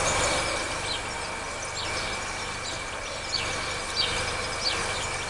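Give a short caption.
Small birds chirping in short, quick notes off and on, over a steady high-pitched hum.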